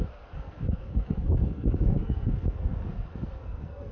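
Wind buffeting the microphone: irregular low thuds and rumble.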